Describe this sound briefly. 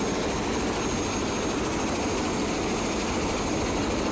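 Tour helicopter's turbine engine and rotor running: a loud steady rush of noise with a thin high whine over it.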